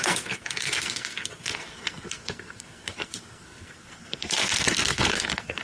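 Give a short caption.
A plastic granola bag crinkling as it is handled and opened, with dry granola pieces clattering as they are shaken into a fruit-filled blender cup. The noise comes in several bursts.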